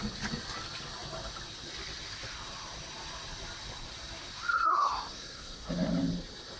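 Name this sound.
water tap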